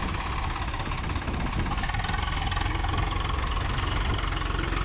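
Swaraj 855 tractor's three-cylinder diesel engine running steadily at full throttle in third gear while pulling a disc harrow.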